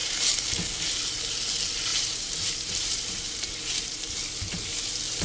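Arborio rice and onion toasting in hot olive oil, sizzling steadily, with the scrape and scuff of a silicone spatula stirring the grains around an enamelled pot.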